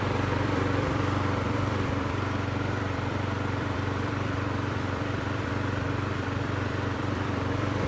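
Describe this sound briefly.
Yard Machines push mower's Briggs & Stratton single-cylinder engine running steadily after a carburetor cleaning, sounding okay.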